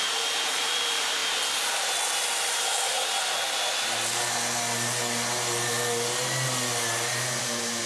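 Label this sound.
power sander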